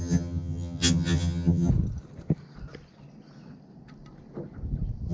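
Irregular knocks, clicks and bumps of handling on an aluminium fishing boat's deck, with low rumbling thumps; quieter for a second or so near the middle.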